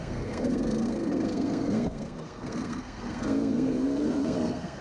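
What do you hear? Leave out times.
KTM EXC 200 two-stroke single-cylinder enduro engine revving hard in repeated bursts.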